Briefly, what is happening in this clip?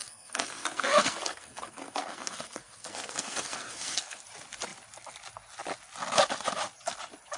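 Layers of a banana pseudostem being pulled apart and peeled back by hand.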